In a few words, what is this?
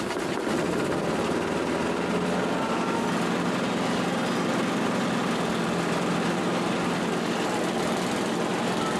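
lawnmower engine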